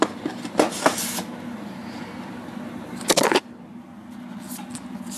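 VHS tapes and their cases being handled: a few sharp clacks and rustles, the loudest about three seconds in, over a steady low hum.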